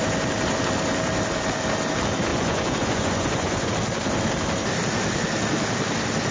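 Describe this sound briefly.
Helicopter running steadily, heard from inside the cabin: an even rotor and engine noise with a constant high whine.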